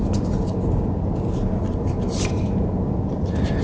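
Magic: The Gathering trading cards being flipped one by one through a freshly opened booster pack in the hands: faint card-on-card slides and flicks, a few light clicks, over a low steady room hum.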